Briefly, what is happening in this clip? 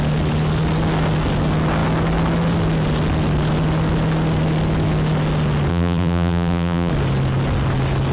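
2005 Dodge Neon sport compact race car's 2.0-litre single-cam four-cylinder engine running hard under load, heard from inside the car over a loud rush of wind and dirt-track noise.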